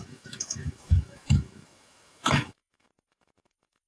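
Handling noise on the recording device: five or six short knocks and clicks as it is touched, the loudest about two and a half seconds in. The sound then cuts off abruptly to dead silence as the recording stops.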